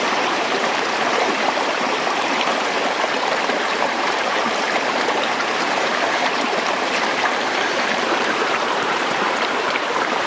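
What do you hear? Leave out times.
Shallow rocky stream running steadily, with an even rush of water over stones.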